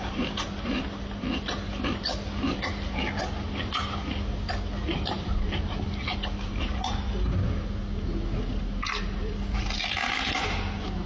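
Gorilla chewing raw broccoli, with irregular wet crunches and mouth smacks and a louder, longer burst of crunching about nine and a half seconds in.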